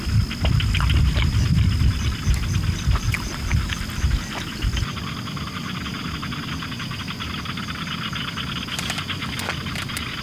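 Evening insect chorus: a steady high trill with a faster, pulsing chirp above it. Under it, a low rumble and scattered small clicks drop away about halfway through.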